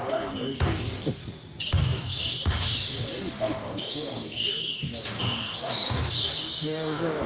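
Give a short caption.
A basketball bouncing on a hardwood gym floor, a few irregular bounces, with short high squeaks of sneakers on the wood, all echoing in a large gym.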